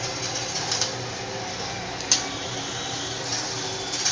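Steady low kitchen hum over a light hiss, with one sharp click about two seconds in and a few soft handling noises. The oil is not yet sizzling.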